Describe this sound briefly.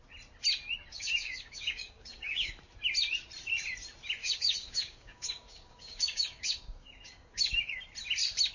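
American robin singing.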